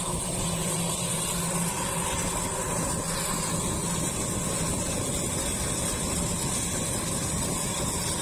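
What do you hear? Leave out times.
Turboprop engine of a single-engine firefighting air tanker running steadily at ground idle during hot refuelling, a constant hum with a high steady turbine whine.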